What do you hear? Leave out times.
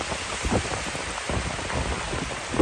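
Wind buffeting a phone's microphone in irregular gusts, over the wash of small waves breaking on a sandy shore.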